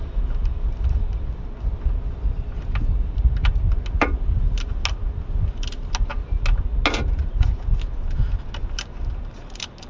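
A 16 mm wrench clicking and scraping on the oil pan drain bolt as it is worked loose: scattered sharp metallic clicks over a steady low rumble.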